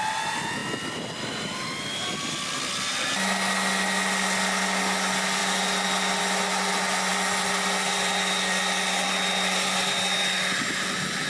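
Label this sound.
RC helicopter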